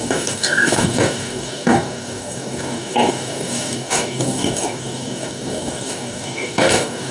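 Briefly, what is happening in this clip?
A few scattered light knocks and clinks of kitchenware being handled: a drinking glass used as a measuring cup and a wire whisk against a plastic mixing bowl and containers.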